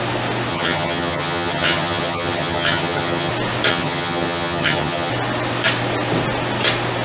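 Analog wall clock ticking softly, one tick a second, over a faint steady low hum.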